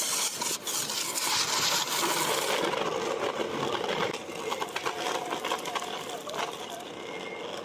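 Single belt-driven electric nickel board rolling on concrete: a steady rumble of urethane wheels on the floor, joined by a faint steady motor-and-belt whine about four and a half seconds in.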